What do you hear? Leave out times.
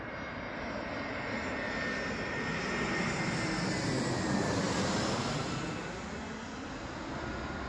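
Twin-engine jet airliner on final approach with its landing gear down, passing low overhead.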